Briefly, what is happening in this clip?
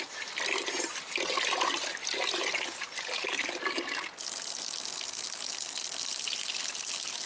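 Water running and splashing.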